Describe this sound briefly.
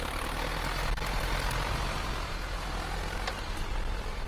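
Ford 6610 tractor's four-cylinder diesel engine running loud through a loud exhaust, pulling while plowing.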